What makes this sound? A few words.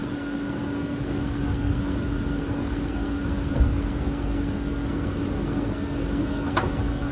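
blower fan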